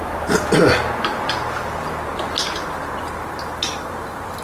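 A few sharp little clicks and taps, spaced a second or so apart, from hand work on the small rubber coolant hoses and their wire spring clips at the top of a motorcycle radiator. There is a short vocal sound from the mechanic about a second in.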